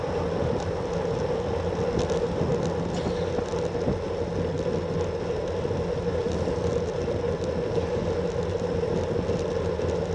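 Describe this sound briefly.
Steady wind noise over the microphone and road-bike tyres humming on asphalt at a little over 30 km/h, with a few faint ticks.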